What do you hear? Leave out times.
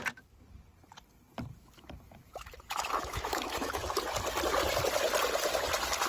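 A few clicks and knocks of plastic toy cars being handled in a tub.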